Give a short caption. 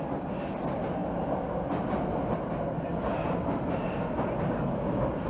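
Vienna U-Bahn metro train pulling into an underground station.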